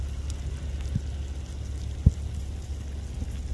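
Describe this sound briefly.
Basaltic pahoehoe lava crackling and hissing around a large rock resting on its hot surface, over a steady low rumble. A few sharp pops from escaping gas break through.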